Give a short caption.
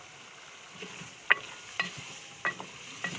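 Wooden spoon stirring chicken with freshly added tomatoes and green chillies in hot ghee in an aluminium pot.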